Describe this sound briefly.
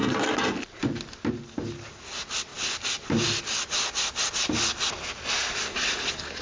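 Shop towel rubbing a crankshaft damper pulley clean with acetone, in rapid short wiping strokes, with a couple of louder knocks as the pulley is handled on the cardboard-covered bench.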